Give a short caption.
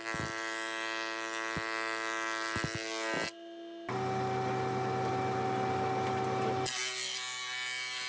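Power woodworking machinery running, a steady motor whine with sawing or cutting noise in the wood. It is heard across several shots that cut abruptly from one to the next.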